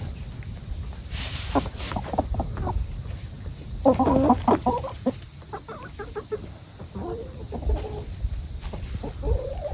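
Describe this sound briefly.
Ameraucana hens clucking in several short bouts.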